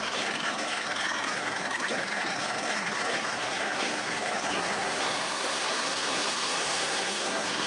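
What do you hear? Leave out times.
Passenger coaches of a broad-gauge express train rolling past close by: a steady, loud noise of wheels and bogies running on the rails.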